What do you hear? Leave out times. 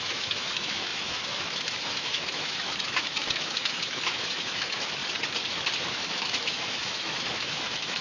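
Hail and rain pelting roofs: a steady, dense patter dotted with many sharp individual hits of hailstones.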